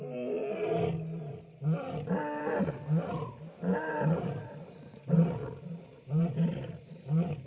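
Lion roaring at night: one long, deep roar followed by a series of shorter, deep grunting roars, about one or two a second, over a steady high, thin tone.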